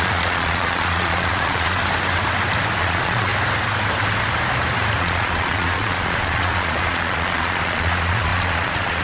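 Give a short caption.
Steady rush of flowing water.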